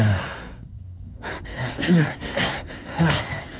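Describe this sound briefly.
A person out of breath.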